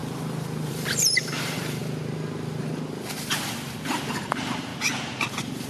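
Macaques calling: a high squeal that falls sharply in pitch about a second in, then short high chirps, with rustling as they run through leafy ground cover. A low steady hum runs under the first half and stops midway.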